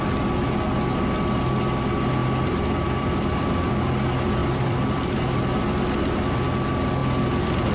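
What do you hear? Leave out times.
Kubota M4-071D tractor's four-cylinder diesel engine running steadily under load while driving a Woods BW12 batwing rotary mower, with a thin steady whine over the engine note.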